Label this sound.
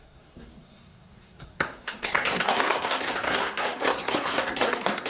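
applause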